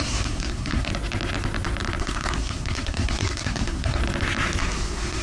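Long fingernails tapping and scratching fast on the inside of a phone case: a dense, uneven run of sharp nail clicks mixed with scratching, stopping about four and a half seconds in.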